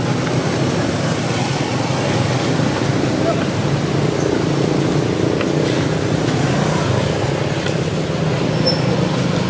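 Steady low background noise with no distinct events.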